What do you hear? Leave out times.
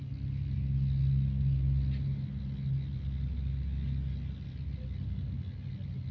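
A motor vehicle engine running with a steady low rumble.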